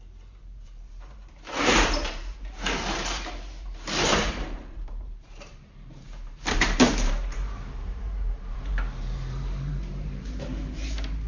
Me opening and closing wooden blinds. Recorded with an iPhone mic.